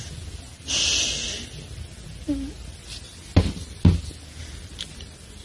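Two sharp knocks about half a second apart, the loudest sounds here, after a short burst of rustling hiss about a second in.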